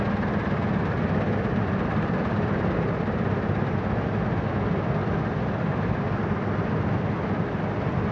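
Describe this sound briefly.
Dashmesh 9100 combine harvester's diesel engine and machinery running steadily, a loud, even drone heard from the open driver's cab.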